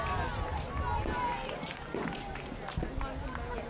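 Players' voices calling across a field hockey pitch, with three sharp cracks about a second apart, typical of hockey sticks striking the ball; the first two are the loudest.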